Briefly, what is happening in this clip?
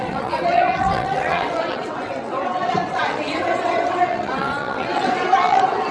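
Many children and adults chattering at once in a large hall, an unbroken babble of overlapping voices.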